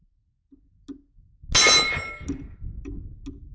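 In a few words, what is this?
steel target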